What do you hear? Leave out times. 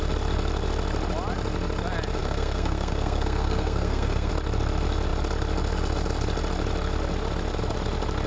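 Paramotor engine running just after being started.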